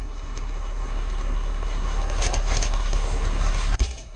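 Fire engine's diesel engine idling, heard from inside the cab as a steady low rumble, with a few sharp clicks and a drop in level about three and a half seconds in.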